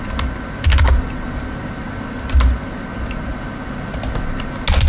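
Computer keyboard keystrokes as a number is typed into the software's framerate box: a few separate taps spread over the seconds, with a quick cluster of taps near the end.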